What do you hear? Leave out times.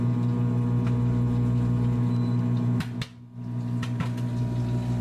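Frigidaire FFCM1134LS countertop microwave running with a steady hum while a bag of microwave popcorn cooks inside.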